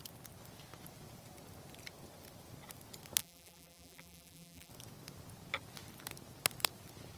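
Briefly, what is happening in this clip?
Small wood campfire crackling.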